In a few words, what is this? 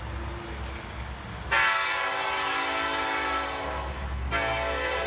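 train horn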